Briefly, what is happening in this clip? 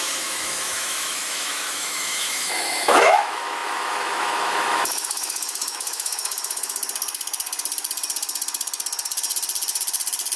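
Wood lathe turning a wooden blank as a hand-held gouge cuts it, a steady rasping hiss of the cut.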